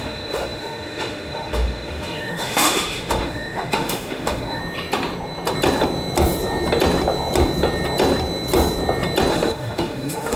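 Production-line machinery running in a food factory, with a steady background hum and, from about halfway through, a regular clack about one and a half times a second.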